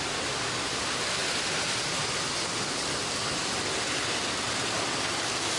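Steady, even wash of noise from many battery-powered Plarail toy trains running at once on plastic track.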